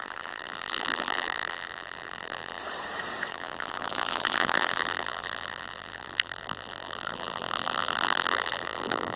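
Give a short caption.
Small sea waves breaking and washing up a pebble beach.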